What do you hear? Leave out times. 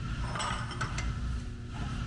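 Kitchenware clinking: about six sharp clinks of utensils against dishes, spaced irregularly.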